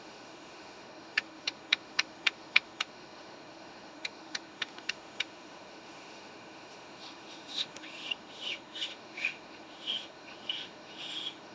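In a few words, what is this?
owl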